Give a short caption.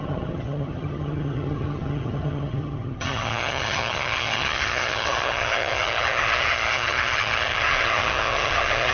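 Airliner jet engines at takeoff power on a departure.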